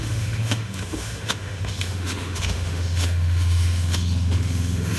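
Silicone rubber scraper working stiff cookie dough in a glass mixing bowl: soft scraping with light clicks and taps of the scraper against the glass. A low steady hum runs underneath and grows a little louder about three seconds in.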